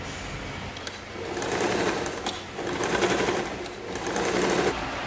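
Sewing machine stitching through folded black nylon webbing in three short runs of about a second each, starting about a second in after a few clicks.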